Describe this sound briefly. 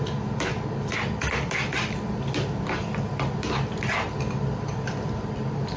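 Metal spoon clicking and scraping against plates during fast eating, in irregular clusters of sharp clicks, with a steady low hum underneath.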